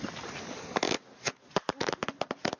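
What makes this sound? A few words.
fireworks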